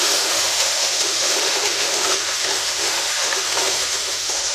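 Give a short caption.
Thick fish curry gravy bubbling and sizzling steadily in a pot on the stove, with a few faint taps of a spatula as it is stirred.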